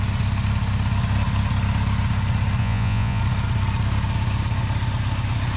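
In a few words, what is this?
motorcycle engine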